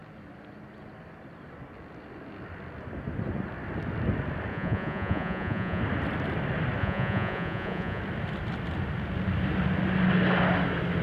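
Boeing 737-800 jet engines growing steadily louder as the airliner rolls out along the runway after touchdown, under reverse thrust.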